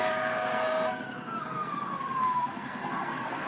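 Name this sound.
siren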